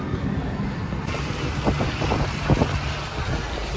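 Low rumble of wind on the microphone over outdoor street background noise, with a few short knocks about halfway through.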